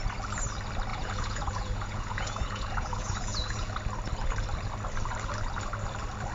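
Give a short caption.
Water trickling steadily into a garden pond.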